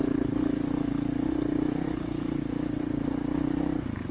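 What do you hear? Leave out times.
Dirt bike engine ridden on a trail.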